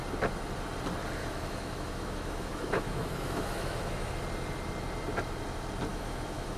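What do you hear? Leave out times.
Western Star semi truck's diesel engine running steadily in third gear, heard from inside the cab as it holds back a fully loaded trailer on a long downhill grade.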